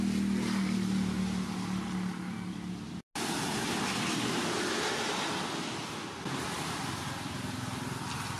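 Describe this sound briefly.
Fingers peeling the stringy fibres off pumpkin-flower stems against steady outdoor background noise.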